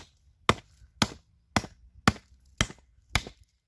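Axe chopping into wood: seven sharp strokes at about two a second.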